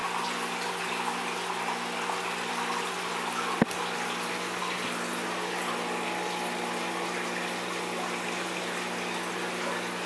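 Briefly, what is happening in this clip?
Steady rush and trickle of aquarium water circulating, from the filter return and pump, over a low steady hum.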